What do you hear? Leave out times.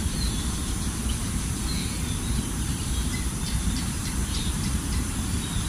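Outdoor rural ambience: a steady low background rumble with scattered short bird chirps throughout and a faint steady high hum.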